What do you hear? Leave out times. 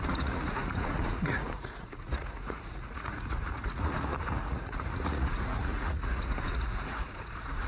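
Haibike Nduro e-mountain bike riding downhill over a snowy forest trail: a steady rush of tyre and wind noise with frequent rattles and knocks from the bike over bumps, and a couple of short squeaks.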